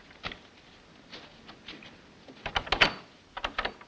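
Scattered faint knocks and clicks, then a quick run of louder knocks about three seconds in and a few more just after.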